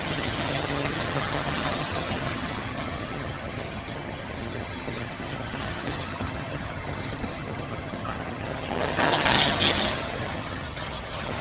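Empty autorack freight cars rolling past, steel wheels rumbling and clacking over the rail joints. There is a brief louder surge of noise about nine seconds in, and the sound eases off near the end.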